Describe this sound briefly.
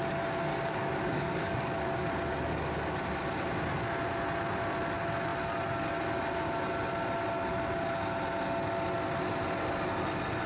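Kubota rice combine harvester's diesel engine running steadily and continuously. The machine is under load, its crawler tracks working through deep, sticky mud as it tries to get free.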